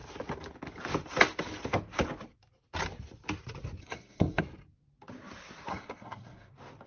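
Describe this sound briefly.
Handling noise from unboxing a gaming headset: the cardboard box being opened, black plastic packaging trays lifted out and set down with knocks, and the clear plastic bag around the headset crinkling. It comes as irregular short rustles, tears and thunks with brief pauses.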